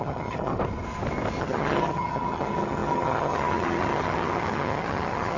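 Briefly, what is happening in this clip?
Commuter train pulling into a station past the listener and slowing.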